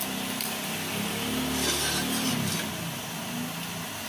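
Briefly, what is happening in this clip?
Metal spoon clicking and scraping against a small aluminium pot while stirring a thin rice-flour mixture.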